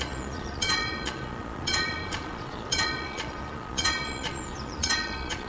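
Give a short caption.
Level-crossing warning bells ringing at an even pace, two electric bells striking slightly out of step because one is an older type.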